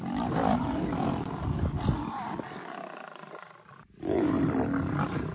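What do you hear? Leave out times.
Lions growling and snarling as they attack a leopard on the ground. Loud, rough snarling comes in long bouts.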